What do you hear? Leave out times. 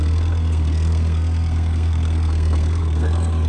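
Diesel engines of earthmoving machinery running.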